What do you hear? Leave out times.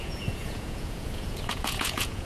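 Thin black plastic nursery pots and a plug tray being handled while rooted cuttings are potted up in a peat-and-perlite mix.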